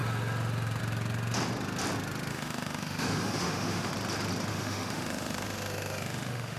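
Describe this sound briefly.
Utility ATV engine running as it is ridden, its low note rising and falling with the throttle.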